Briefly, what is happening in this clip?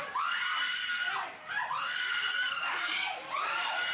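A crowd shouting and screaming during a shoving scuffle.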